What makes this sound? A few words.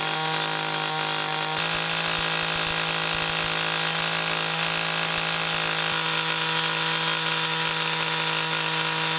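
string trimmer engine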